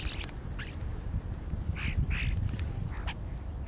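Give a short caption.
A flock of European starlings feeding, giving many short, harsh squawks and chatter calls scattered through, over a steady low rumble.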